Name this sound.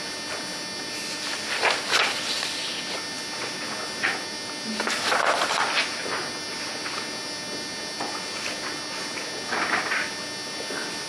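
marker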